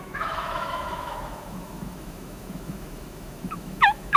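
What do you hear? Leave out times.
Wild turkeys calling: a quick run of about five loud yelps.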